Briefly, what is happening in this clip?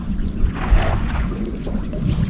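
Water sloshing and trickling.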